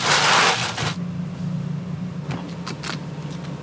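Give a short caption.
Kitchen work.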